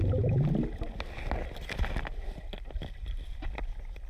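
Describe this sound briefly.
Underwater sound heard through an action camera's waterproof housing: water churning and gurgling against the case, with scattered knocks.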